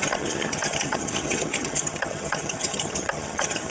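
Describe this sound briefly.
Plastic parts and joints of a Transformers Wolverine action figure clicking as it is twisted and folded by hand.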